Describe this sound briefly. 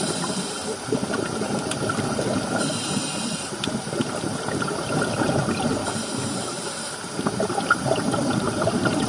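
Scuba regulator breathing heard underwater.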